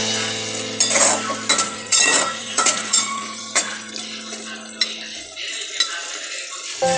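Metal spoon stirring and scraping a frying tomato mixture in an aluminium pot, with irregular scrapes and clinks against the pot over a sizzle.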